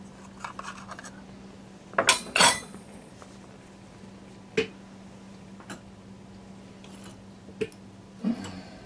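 Small metal spatula clinking and scraping against a small ceramic mixing dish while stirring water putty with water, with a louder double clink about two seconds in and a few lighter single clinks after it.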